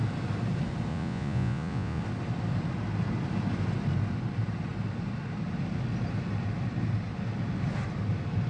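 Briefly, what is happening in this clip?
Car driving along a country road, heard from inside the cabin: a steady, loud low rumble of engine and tyre noise.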